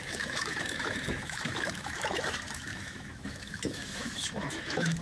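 Water splashing and sloshing at the boat's side as a large striped bass is brought alongside and grabbed by hand, with scattered irregular knocks and a faint steady high hum underneath.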